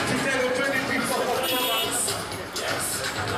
moving down 8th Ave, Bulawayo, Zimbabwe - Radio Dialogues's procession
The bin-aural soundscape recording was made on 8th Ave in Bulawayo on the occasion of a celebratory procession of the Radio Dialogue community in the inner city for the 10th anniversary of the conversational circle Bulawayo Agendas and the launch of the Ideas Festival in the city.
25 October 2012